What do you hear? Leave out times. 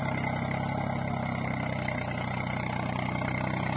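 Swaraj 735 FE tractor's three-cylinder diesel engine running steadily under the load of ploughing a wet paddy field, growing louder as the tractor comes close.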